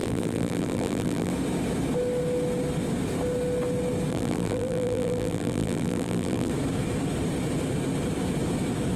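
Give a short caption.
Steady cabin noise of a jet airliner in flight, the engine and airflow noise heard from inside the cabin.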